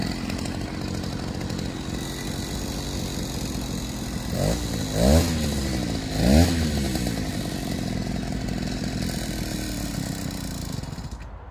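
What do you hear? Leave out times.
Small engine of a motorised bicycle sputtering through a few quick revs.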